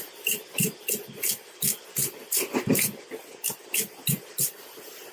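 About a dozen short scraping strokes on a tied salmon fly, about three a second, stopping near the end, as the excess wax is cleaned off it.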